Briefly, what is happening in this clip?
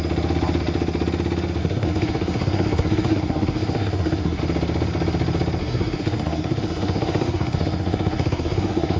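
Single-cylinder Suzuki Moto 450 supermono race bike engine running steadily.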